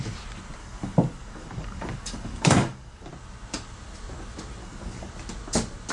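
Plastic grille trim on a Hyundai Palisade knocking and clicking as hands work its retaining clips loose: a handful of scattered knocks, the loudest a short clunk about two and a half seconds in.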